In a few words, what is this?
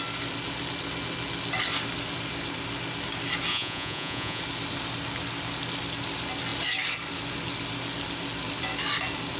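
frying pan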